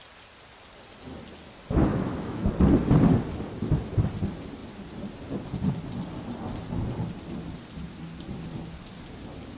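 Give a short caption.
Steady rain with rolling thunder.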